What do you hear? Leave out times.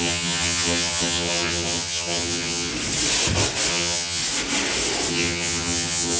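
Hand sanding of a grey-primed car body panel: sandpaper rubbing over the paint in continuous, irregular strokes.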